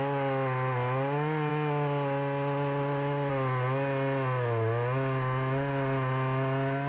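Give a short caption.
Vintage Dolmar CC 109 two-stroke chainsaw running at high revs.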